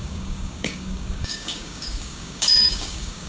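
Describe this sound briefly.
A few sharp knocks.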